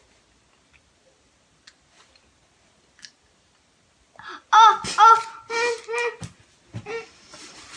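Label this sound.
child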